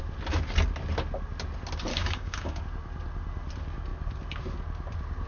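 Wires and corrugated plastic conduit rustling and clicking as a hand pushes through a bundle of wiring, over a steady low rumble.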